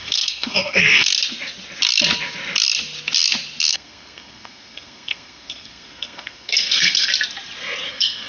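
Ratchet wrench clicking in about five short runs as its socket loosens a manual gearbox drain plug, then a brief cluster of small clicks and rattles about six and a half seconds in.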